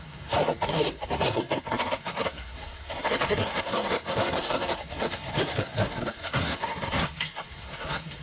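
Japanese pull saw cutting into a hardwood board held in a bench vise: a rasping stroke with each pull, repeated in a quick, uneven rhythm.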